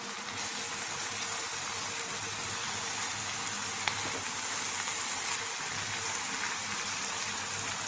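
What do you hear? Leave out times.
Cut brinjal pieces frying in hot oil in a kadai: a steady sizzle.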